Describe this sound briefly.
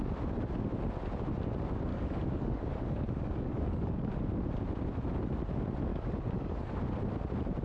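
Steady wind rumbling on the microphone aboard a boat under way, over the rush of the sea churned up alongside.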